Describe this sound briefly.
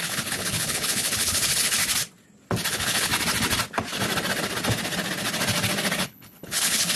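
Sandpaper rasping back and forth by hand along a wooden rifle stock, in quick strokes that run in long stretches with a few short pauses. The sanding is stripping the old dark finish down to bare wood.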